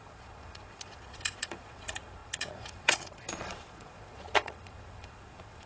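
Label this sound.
metal hardware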